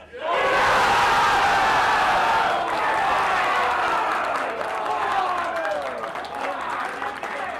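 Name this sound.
crowd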